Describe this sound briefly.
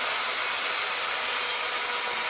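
A few light knocks as a square and saw are set on a board.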